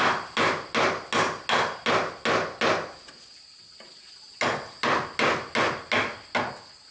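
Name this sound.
mallet and chisel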